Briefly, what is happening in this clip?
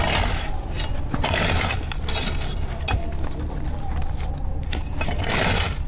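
Irregular series of sharp clinks and knocks, like hard objects or metal tools striking one another, over a low steady hum.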